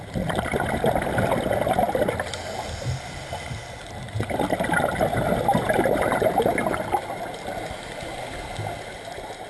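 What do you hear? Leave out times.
Scuba regulator exhaust bubbles from a diver breathing underwater.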